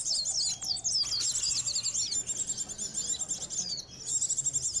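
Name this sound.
sunbird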